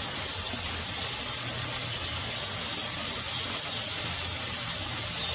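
Steady sizzling hiss of chicken gizzards frying in oil in an iron kadai on the stove, with a low hum underneath.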